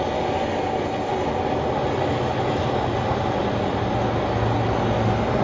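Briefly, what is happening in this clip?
Handheld gas torch flame blowing steadily on a lump of Japanese charcoal to light it: a continuous, even rushing hiss.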